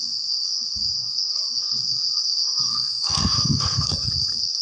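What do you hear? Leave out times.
Steady, high-pitched chorus of insects running without a break.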